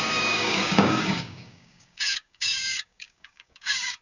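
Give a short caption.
Cordless drill boring out spot welds in a car's steel floor pan.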